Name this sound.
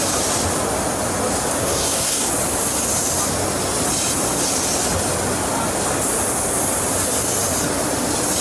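compressed air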